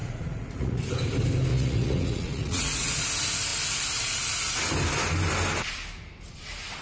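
Large flag heat press, with a rumble as it moves, then a sudden loud hiss of air that holds steady for about three seconds and fades away.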